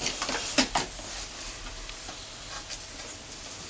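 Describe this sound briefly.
Light clicks and taps of a doll and plastic pieces being handled in a plastic toy food truck, scattered irregularly.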